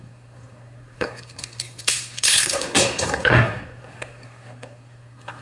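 A cardboard phone box being opened by hand, its seal broken and its lid worked loose. A run of clicks, scrapes and rustles comes from about a second in to about three and a half seconds in, the loudest with a dull thump.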